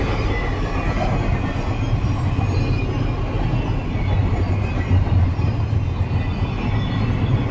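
Double-stack intermodal freight train rolling past: the steady rumble of its well cars' wheels on the rails.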